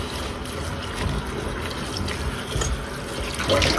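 Water trickling and splashing, growing louder near the end.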